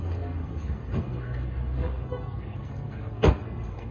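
Steady low rumble of motor vehicle traffic on the street, with one sharp knock about three and a half seconds in.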